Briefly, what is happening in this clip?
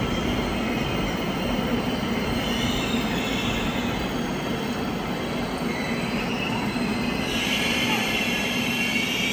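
Seoul Subway Line 4 electric train pulling into the station.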